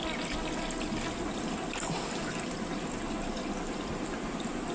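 Water pouring in a thin, steady stream from a plastic jug into a plastic basin, filling it. A light click about two seconds in.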